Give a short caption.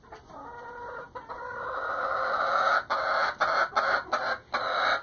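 A flock of hens clucking and squawking.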